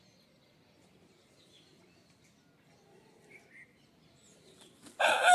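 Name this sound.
rooster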